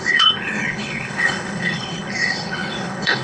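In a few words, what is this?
glass bowl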